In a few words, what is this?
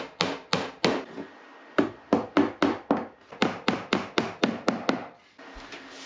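hammer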